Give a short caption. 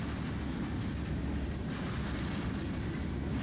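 Mixed freight train's cars (boxcars, covered hoppers and flatcars) rolling past close by: a loud, steady rumble and rattle of steel wheels on rail.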